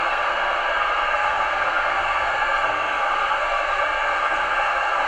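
Steady FM static hiss from an Icom IC-2730A two-meter mobile radio's speaker: a weak, noisy signal holding the squelch open. It cuts off suddenly near the end as the transmission drops and the squelch closes.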